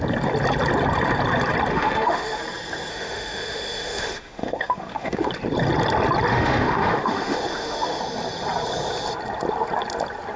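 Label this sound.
scuba bubbles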